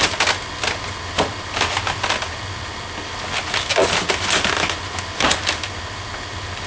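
Handling noise from a boxed DVD set being turned over in the hands: scattered sharp clicks and light rustles of the packaging, the loudest knocks near the end.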